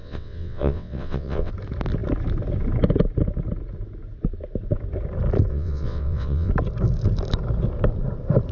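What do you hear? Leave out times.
Muffled water movement around a diver's camera: irregular sloshing and gurgling with many short knocks, swelling louder in stretches.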